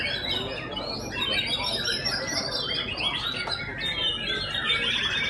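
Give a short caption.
Many white-rumped shamas singing at once from cages hung close together: a dense, unbroken tangle of overlapping whistles and chirps.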